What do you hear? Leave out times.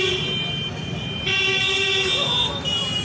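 Vehicle horns honking in road traffic.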